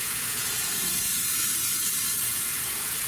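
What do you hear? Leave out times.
Thin pancake batter sizzling steadily as it fries in an oiled frying pan.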